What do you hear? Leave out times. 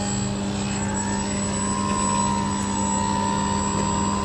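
Radio-controlled model airplane flying circuits overhead: the steady buzz of its motor and propeller, its pitch sliding down and back up as the plane passes back and forth.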